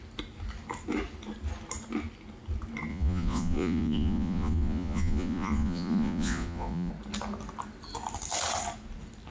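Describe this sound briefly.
Close-miked chewing of a cheese bagel with jam: a scatter of soft mouth clicks and smacks.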